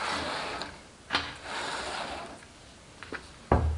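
Cardstock papercraft wheel being slid and turned across a cutting mat: two stretches of dry scraping and rustling with a sharp click between them, then a few light clicks and a loud knock near the end.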